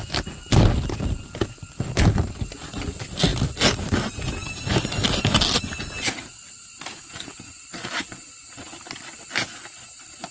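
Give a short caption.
Wooden knocking during shelter work.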